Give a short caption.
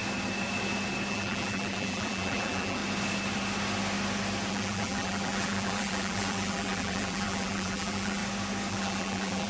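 Corn flakes production line machinery running.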